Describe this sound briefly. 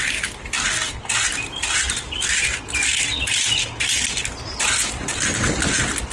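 Shovel and rake working loose soil.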